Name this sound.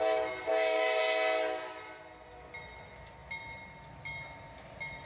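train horn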